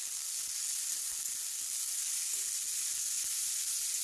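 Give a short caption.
Julienned raw potatoes sizzling in hot oil in a metal kadai, just added to the fried onion, garlic and chilli, with a metal spatula scraping and knocking against the pan as they are stirred.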